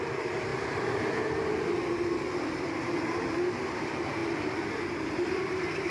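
Engines of a pack of TQ midget race cars running flat out together around a dirt speedway oval, a loud, steady drone wavering slightly in pitch as cars pass.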